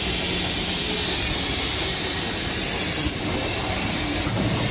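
Automatic screw-capping machine and its plastic-chain bottle conveyor running: a steady hiss and hum, with a couple of faint clicks about three and four and a half seconds in.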